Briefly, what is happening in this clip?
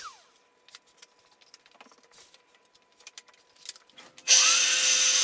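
Festool TS55 FEQ track saw crosscutting plywood on its guide rail.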